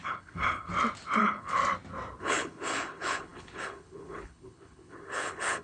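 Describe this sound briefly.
A person's voice.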